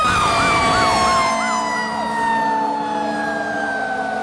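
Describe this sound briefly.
Fire apparatus sirens.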